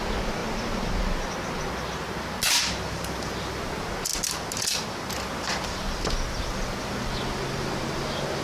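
A single shot from a Henry Frontier .22 lever-action rifle firing a low-velocity, quiet Super Colibri round, about two and a half seconds in. About a second and a half later come several quick metallic clicks as the lever is worked to eject the case and chamber the next round, and one more click about a second after that.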